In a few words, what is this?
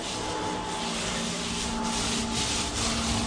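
paint roller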